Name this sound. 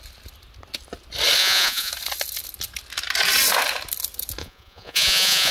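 shovel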